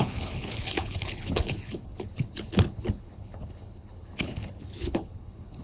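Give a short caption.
A kitten's paws pattering and skittering on a wooden floor as it scampers about with a toy.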